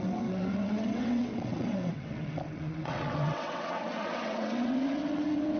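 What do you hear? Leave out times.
Race-prepared Volkswagen Golf Mk1 engine revving hard through a cone slalom, its pitch climbing and dropping again and again as the driver lifts off and shifts gear. The sound breaks off abruptly a couple of times where the picture cuts.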